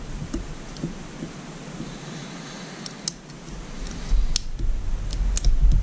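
Scattered small metallic clicks and ticks as pliers work at an old piston ring stuck in its groove on a Mercury Thunderbolt 500 outboard piston, with dull handling thumps in the second half.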